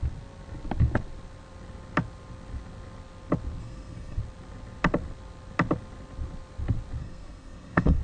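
Computer mouse clicking at an irregular pace, about nine sharp clicks with the loudest late on, over a faint steady hum.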